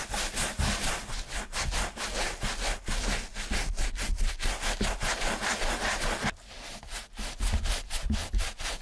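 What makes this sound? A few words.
scrub brush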